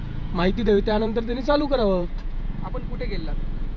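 A man speaking in short phrases, over a steady low hum of vehicles.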